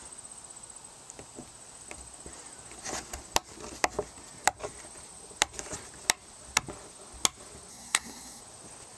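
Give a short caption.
Hands working on a hard plastic EarthBox planter, pressing rubber grommets into its drilled holes: a string of sharp plastic clicks and knocks.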